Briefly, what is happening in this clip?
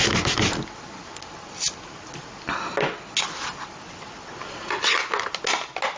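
Hands handling stamping supplies on a craft desk, with scattered rustles and taps as things are picked up and set down.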